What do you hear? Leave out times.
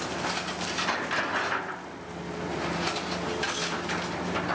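Hydraulic excavator demolishing a building: its diesel engine runs steadily while wood and metal debris crunch, splinter and crash down in repeated impacts.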